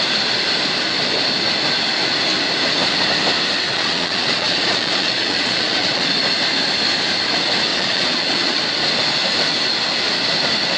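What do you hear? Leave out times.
A rake of HTA coal hopper wagons rolling past at close range: a steady rumble of wheels on rail with a steady high wheel squeal over it.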